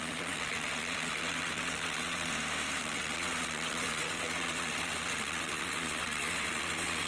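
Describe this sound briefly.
1988 David Brown 1594 tractor's diesel engine running steadily under load while pulling a plough through the soil.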